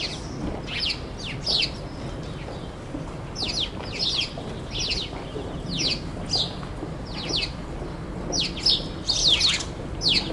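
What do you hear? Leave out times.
Small birds chirping.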